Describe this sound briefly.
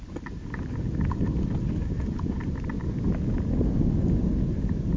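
Mountain bike rattling and clattering as it rolls slowly over a loose rocky trail: a dense low clatter of tyres on stones, chain and frame.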